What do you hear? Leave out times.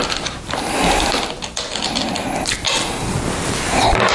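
Battery cable leads and their terminal nuts being worked off the threaded posts of 12-volt deep-cycle batteries by hand: a run of small metallic clicks and clinks with scraping.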